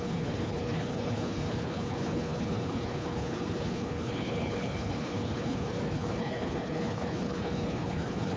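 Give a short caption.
Steady railway-station platform background.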